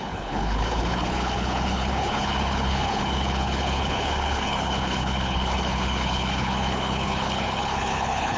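Caterpillar 950B wheel loader's six-cylinder diesel engine running steadily as the loader pushes its bucket into a sand pile.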